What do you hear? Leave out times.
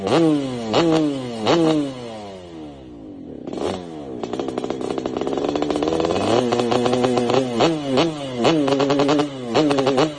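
Yamaha RX-King 135 single-cylinder two-stroke engine revved hard with the bike standing still.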